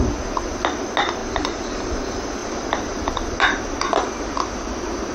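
Steel spoon stirring thick gram-flour batter in a ceramic bowl, clinking against the bowl about ten times at irregular intervals, loudest a little past the middle.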